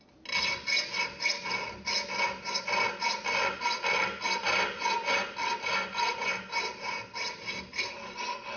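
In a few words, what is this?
hand file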